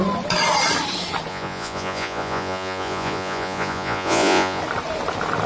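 Metal ladle stirring and scraping through chicken curry in an aluminium kadai, with the curry bubbling and crackling underneath. A single sharp metal clink about four seconds in.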